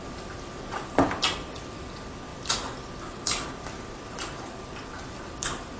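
A person chewing a mouthful of Big Mac close to the microphone: faint, irregular wet mouth clicks and smacks, roughly one a second, over a faint steady hum.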